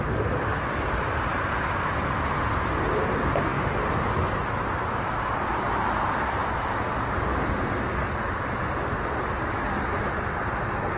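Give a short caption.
Steady rumble of airliner jet engines heard outdoors.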